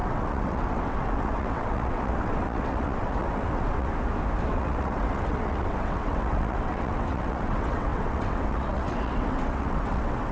Ashley Down, Bristol, City of Bristol, UK - Bikes & trains
Standing on a bike path facing away from the train lines, you can hear bikes coming fast downhill from right to left, and struggling slowly up from left to right. A couple of trains pass in each direction.
Recorded w/ an Audio Technica BP4029 (MS stereo shotgun) into a Sound Devices 633 mixer.